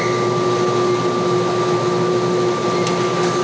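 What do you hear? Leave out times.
Stainless-steel front-loading washing machine running with its drum spinning at speed: a steady motor whine over a low, pulsing hum.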